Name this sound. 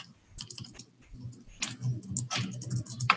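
computer keyboard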